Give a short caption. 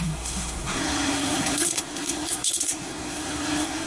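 Light clicks and papery rustles of garlic cloves being peeled and handled on a wooden cutting board, with a chef's knife set on the board.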